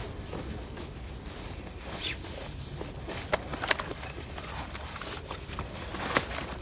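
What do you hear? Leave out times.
Steady low rumble inside a moving car's cabin, with a few sharp clicks and taps scattered through it.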